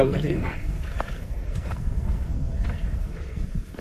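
A man's voice trails off at the start, then a steady low rumble of wind on the microphone with a few faint, irregular footstep knocks as the camera operator walks along the dam's walkway.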